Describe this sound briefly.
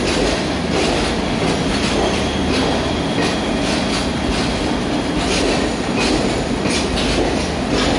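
East Coast Express's blue ICF passenger coaches rolling past along the platform: a steady rumble with frequent clicks of the wheels over the rail joints.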